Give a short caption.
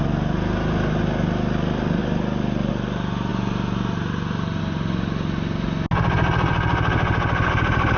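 Single-cylinder 420cc Predator engine of a homemade 4x4 mini dump truck running as the machine drives, its pitch shifting with the load.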